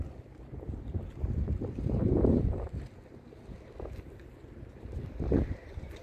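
Wind buffeting the phone's microphone in gusts, with a low rumble that swells loudest about two seconds in and again briefly near the end.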